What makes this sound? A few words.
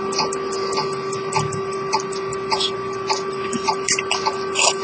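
pocket watch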